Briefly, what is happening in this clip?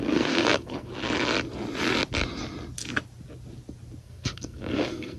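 A spoon pressing and scooping through a heap of loose cornstarch: a run of uneven soft crunches, with a few sharp clicks among them.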